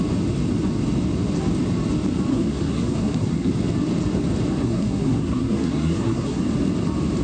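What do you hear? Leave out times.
Steady cabin noise of a Boeing 737-400 on approach with its flaps extended: a constant low roar of its CFM56 jet engines and rushing airflow, with no change in pitch or level.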